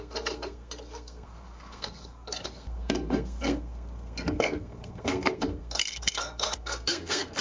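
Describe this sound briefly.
Steel threaded rods, nuts and washers clicking and rattling against aluminium extrusion and a 3D-printed plastic bracket as they are screwed in by hand.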